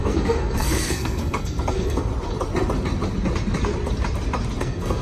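Freight train cars (covered hoppers and boxcars) rolling past close by: a steady low rumble with the wheels clicking over the rail joints, and a brief hiss about a second in.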